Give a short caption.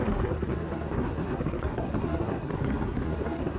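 Cessna 172's piston engine and propeller droning steadily in flight, heard inside the cabin with wind noise over the airframe.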